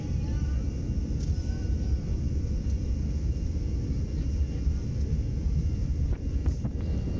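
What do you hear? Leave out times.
Airliner's jet engines spooling up to takeoff thrust, heard from inside the cabin during the takeoff roll.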